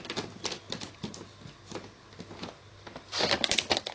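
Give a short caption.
Dry cat biscuits rattling and clicking into a bowl in several short pours, with scattered single clicks between them.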